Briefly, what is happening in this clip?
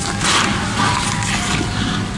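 Dry red dirt blocks crumbled by hand, giving sharp gritty crackles.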